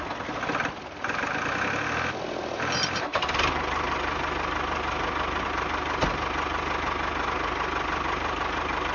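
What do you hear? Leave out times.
Tractor engine running steadily.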